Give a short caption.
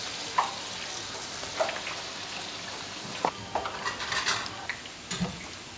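Falafel deep-frying in a steel fryer of hot oil.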